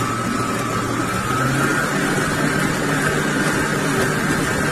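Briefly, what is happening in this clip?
Electric stand mixer motor running steadily as its wire whisk beats cream paste and water in a steel bowl.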